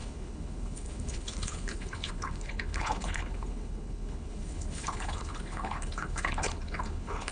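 Sterile water trickling and dripping from a squeezed packet into the water seal chamber of an Atrium Oasis chest drain, with many small irregular drips, as the water seal is filled during setup.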